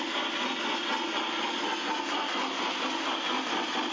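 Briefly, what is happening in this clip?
O gauge three-rail model train running past close by: metal wheels of the locomotive, tender and gondolas rolling on the track with a steady whirring rumble.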